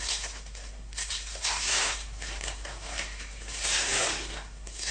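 Wrapping paper crinkling in irregular bursts as a gift-wrapped package is unwrapped by hand.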